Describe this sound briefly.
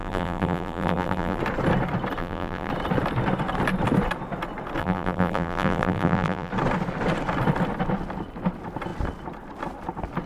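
Daymak electric bike riding over a rough gravel and dirt trail: a steady, loud rumble of tyres crunching on stones, with many small knocks and rattles as the bike and camera jolt over the bumps.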